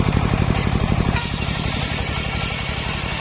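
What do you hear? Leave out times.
Large circular sawmill blade ripping sengon (albizia) timber lengthwise, over the steady pulsing run of its drive. The cutting noise strengthens and eases several times as the wood is fed through.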